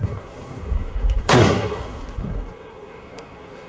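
A BMW 335i's hood pulled down and slammed shut: one loud bang about one and a half seconds in.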